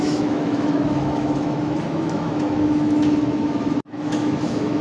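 Steady mechanical hum with a constant low tone, cutting out briefly about four seconds in.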